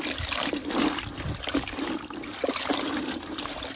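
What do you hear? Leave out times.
Rubber-gloved hand squishing and kneading wet, dye-soaked fabric down into a plastic bucket of liquid dye: irregular wet squelches and small trickles and splashes.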